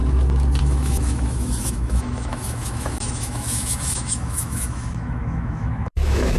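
Pink gym chalk being crushed and rubbed between fingers into loose powder: soft crunching and rubbing, with a low steady hum under it. Near the end the sound drops out for an instant, then louder crunching starts.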